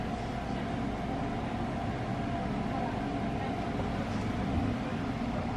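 Steady low hum and hiss of room tone, with a faint steady tone running through it and no distinct events.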